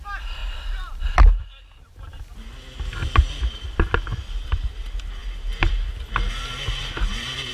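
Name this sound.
dirt bike engine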